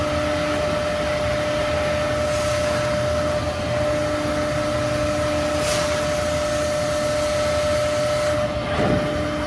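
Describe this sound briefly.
Hydraulic pump unit of a 1998 Trumpf TrumaBend V170 press brake running steadily.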